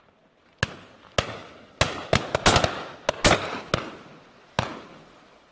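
A volley of about a dozen shotgun shots from several guns firing at driven birds. The shots come singly at first, then crowd together over about a second and a half in the middle, then thin out to a last shot near the end. Each bang trails off in an echo.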